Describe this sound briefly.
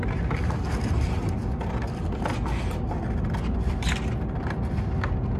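Hand scissors snipping through poster board in a run of irregular short cuts, with the stiff paper rustling as the template is handled, over a steady low background hum.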